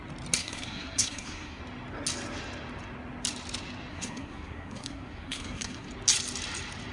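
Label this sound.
practice weapon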